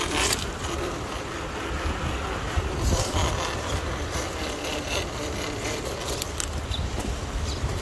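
Traxxas TRX-4 Defender scale RC crawler driving over rocks and dirt: its electric motor and gears whir, and a few sharp clicks and scrapes come from the tyres and body on rock. Wind rumbles on the microphone underneath.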